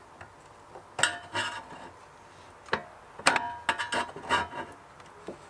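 Screwdriver tip clicking and scraping against a ribbon cable connector and the surrounding case parts while prying the connector loose: a scattered series of short sharp clicks and brief scrapes.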